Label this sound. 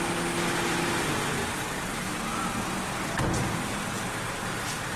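car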